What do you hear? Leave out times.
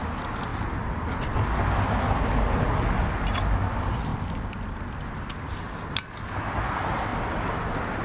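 A hand rummaging through dry soil and dead leaves around the roots of dried sunchoke stalks, crackling and rustling.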